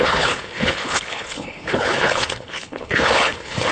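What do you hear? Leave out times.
A hand squeezing and kneading grated raw potato mixed with egg and dry breadcrumbs in a plastic bowl.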